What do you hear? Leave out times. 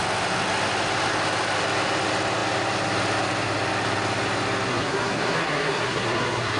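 Schlüter tractor's diesel engine running steadily under load while it pulls a tillage implement through stubble. The note holds throughout.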